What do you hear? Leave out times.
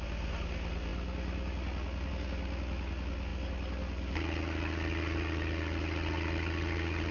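Passenger ferry's engine droning steadily, heard on board with water and wind noise.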